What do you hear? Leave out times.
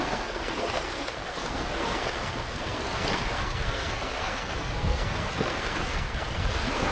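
Wind buffeting the microphone over a steady rush of noise.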